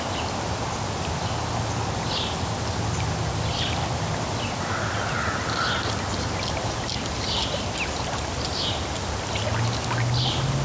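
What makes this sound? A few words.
animal call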